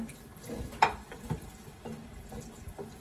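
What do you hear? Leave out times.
Chopped onions sizzling in hot canola oil in a pot: a steady hiss with scattered small pops and crackles. A few sharp knocks stand out, from the wooden spoon against the plate and pot as the onions are scraped in.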